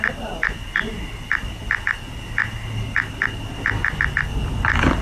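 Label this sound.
clicking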